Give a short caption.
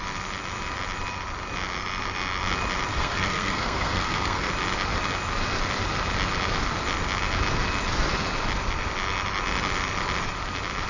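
RC model Cessna 182's motor running in flight, a steady whine over wind rushing past the wing-mounted camera's microphone.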